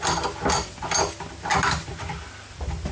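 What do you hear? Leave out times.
Irregular metallic clicks and knocks from a steel tie rod end puller being fitted and adjusted by hand on a wheel hub, its parts and threaded bolt clinking against the hub.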